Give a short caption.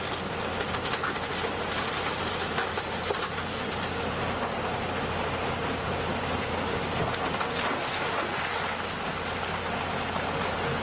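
Heavy diesel earthmoving machinery working: a large excavator and articulated dump truck running steadily under a dense, even noise, with a constant mid-pitched whine and low hum throughout.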